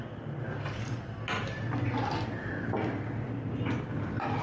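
Metal spatula knocking lightly against a non-stick pan and a plate while lifting out a slice of bread pizza: three faint clicks about a second and a half apart, the last the loudest.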